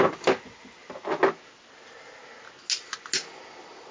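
A few brief handling rustles, then a butane torch lighter's igniter clicking twice, sharply, about three seconds in, followed by the faint steady hiss of its blue jet flame as it lights an incense cone.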